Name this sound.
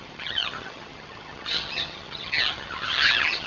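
bird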